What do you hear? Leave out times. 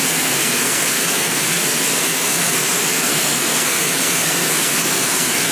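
Water pouring over a low, wide waterfall: a steady, unbroken rush of white water.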